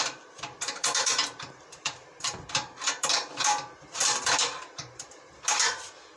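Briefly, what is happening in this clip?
Screwdriver working bolts into the steel legs and slotted crossbar of an industrial sewing machine stand: short bursts of rapid metallic clicking.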